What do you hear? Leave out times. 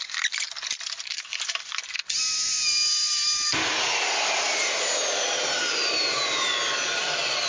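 Corded circular saw trimming a cabinet face-frame stile: the motor whines at full speed, gives way to a quieter stretch of crackling clicks, whines again briefly.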